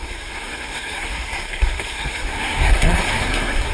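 Wind on the microphone and water moving along a fishing boat's hull, with a low buffeting rumble swelling about three seconds in.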